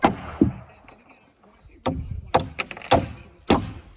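Hand hammer driving nails into wooden wall-framing studs: two blows, a pause of about a second and a half, then five steady blows about two a second, some with a brief metallic ring.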